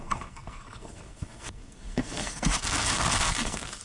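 Packing material crinkling and rustling as items are unwrapped by hand, with a few light clicks and knocks from handling. The crinkling is densest from about two and a half seconds in.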